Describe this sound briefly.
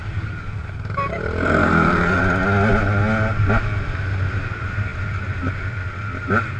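Two-stroke KTM 150 XC enduro bike's engine.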